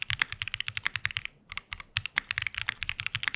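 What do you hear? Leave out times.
Fast, continuous typing on a Haven65 mechanical keyboard with lubed Moyu x XCJZ Snow Grape linear switches, an aluminium plate, no foam and GMK keycaps, with a few brief pauses.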